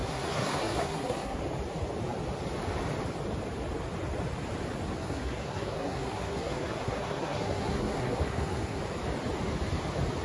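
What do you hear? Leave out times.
Ocean surf breaking and washing up the beach.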